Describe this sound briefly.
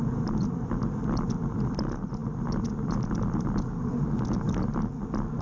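Steady low rumble of wind buffeting and tyre noise picked up by a camera mounted on a moving road bicycle rolling over cracked asphalt, with frequent small ticks from the bumps.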